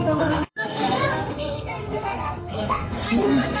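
Young children talking and calling out over one another. The sound drops out completely for a split second near the start.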